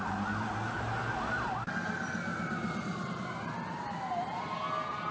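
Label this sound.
siren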